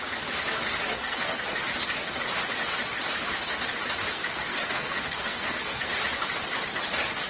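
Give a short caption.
Batter-coated breadfruit sticks frying in a pan of oil that is not yet very hot.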